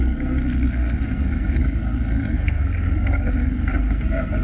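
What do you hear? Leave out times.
All-terrain vehicle (quad) engine running under way with a steady low rumble.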